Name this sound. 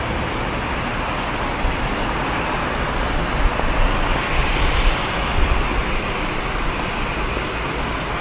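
door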